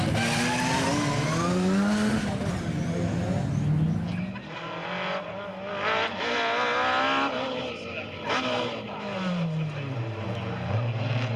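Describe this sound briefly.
Group A rally car engines running hard as cars pass on a stage, their pitch climbing and dropping again and again through gear changes, with tyre noise.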